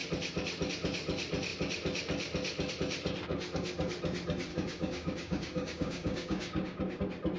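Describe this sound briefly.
1928 Beijer 13 hp hot-bulb two-stroke oil engine (10.4-litre single cylinder) running with a steady, even beat of firing strokes.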